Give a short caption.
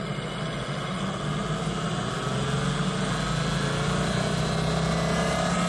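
Sun distributor tester's drive motor spinning a Bosch ignition distributor and steadily speeding up: a low hum with a rising whine that grows louder. The original Bosch rev-limiter rotor is being run up toward its 6,500 rpm cutoff.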